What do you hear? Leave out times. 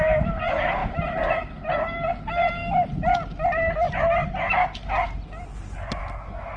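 A pack of beagles baying and yelping together while running a rabbit.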